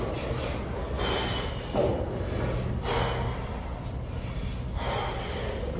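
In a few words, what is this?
breathing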